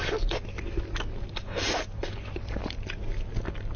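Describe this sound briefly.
Close-miked biting and chewing of roast chicken, with wet smacking mouth sounds and many short crunches and crackles.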